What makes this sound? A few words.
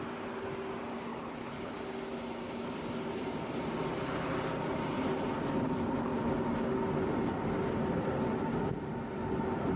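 freight train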